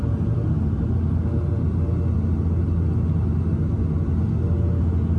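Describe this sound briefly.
Cabin drone of a Dash 8-400's Pratt & Whitney PW150A turboprop engines and six-blade propellers on final approach: a loud, steady low hum with a constant propeller tone.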